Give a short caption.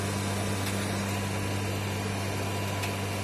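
Aluminium-plastic film separation machine running steadily, a strong low hum under an even rushing noise, with a few faint ticks.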